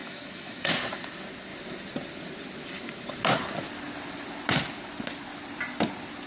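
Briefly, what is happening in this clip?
Dead branches being snapped for a campfire: ten or so sharp woody cracks at uneven gaps.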